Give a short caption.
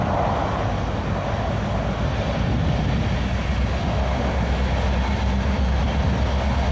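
CN SD70M-2 diesel-electric locomotive, with an EMD 16-cylinder two-stroke engine, working as the rear pushing unit of a loaded coal train: a steady low engine drone.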